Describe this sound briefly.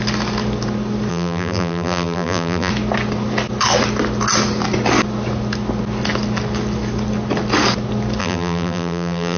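Close-miked bites and chewing of a tuna sub sandwich topped with red crunchy chips.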